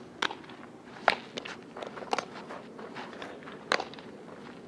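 Sharp slaps of a softball hitting leather fielding gloves, four loud ones spread over a few seconds, with quieter scuffs of cleats on infield dirt in between.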